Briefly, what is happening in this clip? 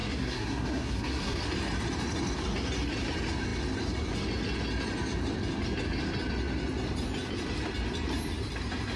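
Freight train's open hopper cars and tank cars rolling past at a grade crossing: a steady rumble of steel wheels on the rails.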